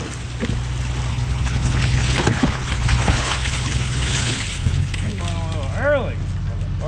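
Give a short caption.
Chainsaw cutting through a walnut tree, running at high revs under load.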